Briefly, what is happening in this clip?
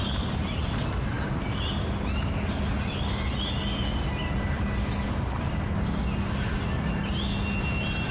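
Many birds chirping continuously in short repeated calls over a steady low hum of city background noise.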